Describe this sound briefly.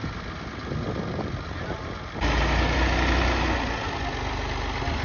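Farm tractor's diesel engine running steadily.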